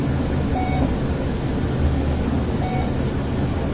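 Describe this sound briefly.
Scania DC9 nine-litre five-cylinder diesel of a Scania K280UD double-decker bus running, heard from inside the upper deck as a steady low drone.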